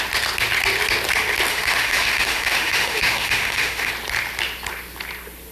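Scattered applause from a small audience in a large hall: a few people clapping, the single claps distinct, thinning out and fading away about five seconds in.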